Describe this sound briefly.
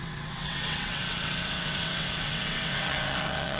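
A power rescue tool working on an overturned car.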